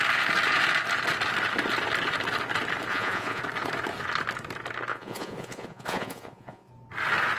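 Raw peanuts pouring from a plastic bag onto a parchment-lined metal baking sheet, a dense rattling patter that starts loud and thins out over about six seconds. After a short pause, the peanuts rattle again as a hand spreads them across the sheet.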